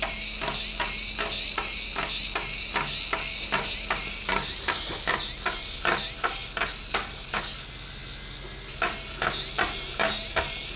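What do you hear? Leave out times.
Hacked Hexbug Spider robot walking.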